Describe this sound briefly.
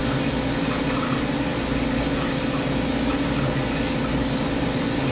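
Aquarium filtration running steadily: water trickling and splashing, with a low, even pump hum underneath.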